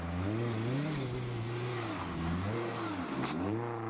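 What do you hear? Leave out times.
Rally car engines revving hard as cars accelerate along a snow-covered stage, the engine note climbing again and again through the gears.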